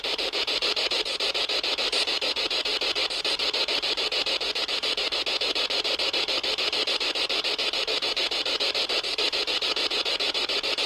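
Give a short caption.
A steady, even hiss like static, broken by a few brief dips.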